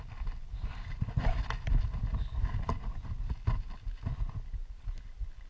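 Rumbling handling and wind noise on a head-mounted GoPro's microphone, with a few sharp knocks in the middle.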